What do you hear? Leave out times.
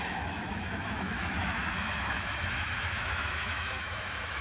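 Boeing 787-8 Dreamliner's GEnx jet engines on the landing rollout as reverse thrust is applied.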